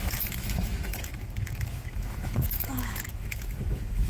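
Keys jangling and scattered small clicks and rattles of handling as someone gets into a car, with one dull thump about two and a half seconds in.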